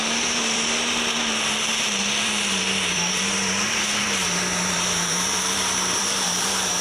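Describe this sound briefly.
Limited Pro Stock pulling tractor's turbocharged diesel engine running hard at full throttle during a pull, with a steady high turbo whine over the engine note.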